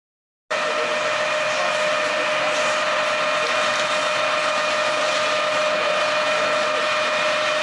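Harrison M400 engine lathe running: a steady mechanical whine, several even tones over a hiss, that begins abruptly a little over half a second in and holds unchanged.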